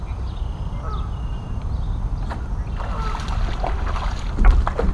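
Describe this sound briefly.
Wind rumbling on the microphone.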